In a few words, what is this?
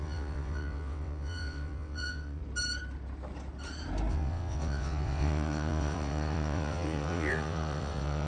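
tractor engine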